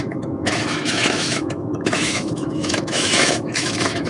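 Hands rubbing and shifting against foamboard: three or four short, scratchy brushing rubs, with a few light clicks in between.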